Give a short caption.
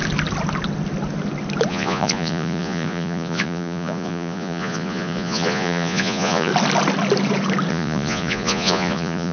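Small waves lapping and trickling over a stony, pebbly shoreline close to the microphone, with repeated soft washes and small splashes.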